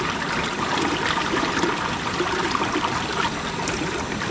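Water flowing steadily, a continuous running-water noise with faint scattered small ticks.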